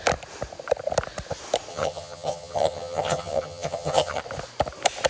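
Close handling and movement noise: a run of small irregular clicks and knocks, several a second.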